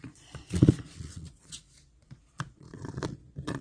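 Handling of a small cardboard blind box, with rustling, knocks and clicks, and scissors snipping at its sealed top near the end.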